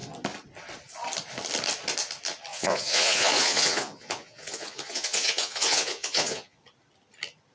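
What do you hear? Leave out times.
Paper trading cards being shuffled and handled, with the crinkle of foil pack wrappers.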